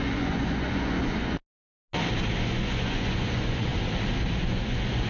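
Steady engine and road noise of a moving shared taxi van, heard from inside the cabin. The sound cuts to silence for about half a second roughly one and a half seconds in, then the same noise resumes.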